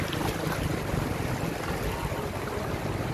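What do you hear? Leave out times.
Shallow floodwater rushing steadily across a dirt road, mixed with wind buffeting the microphone.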